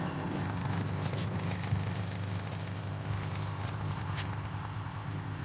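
ATV engine running steadily as it tows a log-skidding arch loaded with chained logs, with a single knock about one and a half seconds in.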